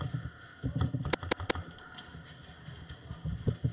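Airsoft gunfire: sharp single cracks, three close together about one and a half seconds in, with softer low thumps between them.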